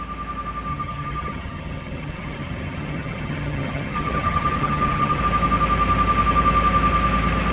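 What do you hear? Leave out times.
2010 Ford F750's Cummins ISB 6.7L turbo diesel running steadily, with a constant whine from the hydraulics while the chipper dump body is lowered.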